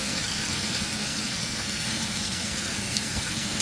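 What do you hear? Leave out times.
Food sizzling in a hot pan: a steady hiss that starts suddenly, with a few faint ticks.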